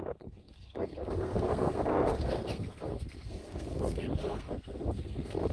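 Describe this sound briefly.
Wind buffeting the microphone in gusts that rise and fall, with footsteps on a stony hill path.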